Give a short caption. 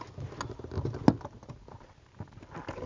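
Irregular clicks and knocks of metal and plastic pedal-box parts being handled and fitted under a car's dashboard, as a pedal assembly is worked into place.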